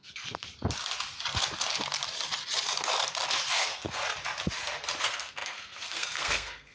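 Sheet of baking paper crinkling and rustling as it is pulled off the roll and cut, with a few sharp clicks in between.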